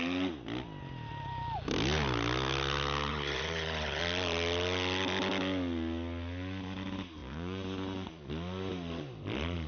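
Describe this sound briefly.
Snow bike (dirt bike on a ski-and-track kit) engine revving hard through deep snow, its pitch rising and falling with the throttle.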